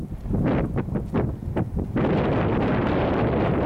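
Wind buffeting the microphone, coming in irregular gusts and then, about two seconds in, turning into a steady loud rush.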